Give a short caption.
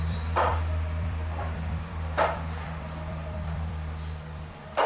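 Five sharp knocks and clacks of hard objects being handled while tidying a shelf.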